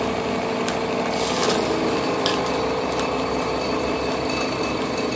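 Small electric cotton candy machine running: its motor spins the heated sugar head with a steady hum.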